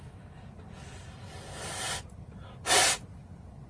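A person blowing into a handheld ball-in-tube wind meter: one long breath of about a second that grows stronger, then a short, sharp puff near the end.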